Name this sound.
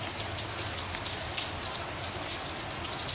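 rain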